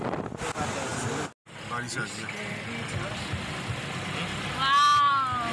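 Road noise and engine rumble heard from inside a moving car, with wind buffeting the microphone before a brief dropout. Near the end a loud pitched sound rises and then falls in pitch over about a second, the loudest thing in the clip.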